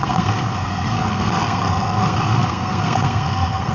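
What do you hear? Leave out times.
Wind buffeting the microphone and choppy sea water rushing and slapping against a sit-on-top fishing kayak's hull, with a few sharp irregular knocks and a steady faint hum underneath.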